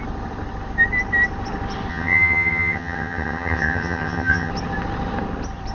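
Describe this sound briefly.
A man whistling idly, in scattered short notes and small pitch glides with a couple of longer held notes, over a steady faint hum in the old film soundtrack, with faint high chirps above.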